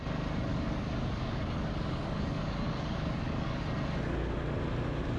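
Small boat engine running steadily, with a step up in loudness just under half a second in.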